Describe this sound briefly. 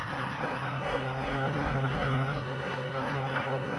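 MerCruiser 5.0L V8 sterndrive engine running under way on the Bayliner 215 bowrider, heard from on board.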